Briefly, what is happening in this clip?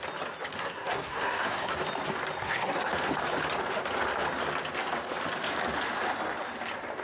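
Live crabs clattering and scraping in a plastic barrel as they are handled: a dense crackle of shells and legs clicking against each other and the plastic, with a few sharper knocks.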